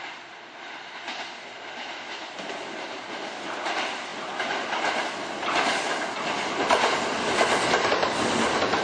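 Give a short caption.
Electric commuter train passing through the station at speed without stopping, its wheels clattering rhythmically over the rail joints.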